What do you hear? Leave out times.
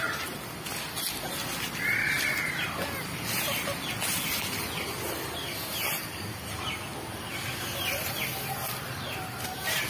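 Native desi chickens calling faintly.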